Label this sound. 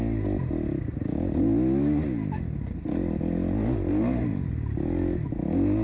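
dirt bike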